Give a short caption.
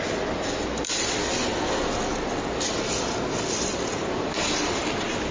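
Scissors cutting coloured paper: a few faint snips and paper rustles.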